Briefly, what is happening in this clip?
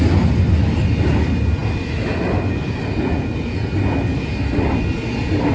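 Double-stack intermodal freight train's container well cars rolling past: a loud, steady rumble with frequent wheel clicks on the rails and a thin, steady high squeal from the wheels.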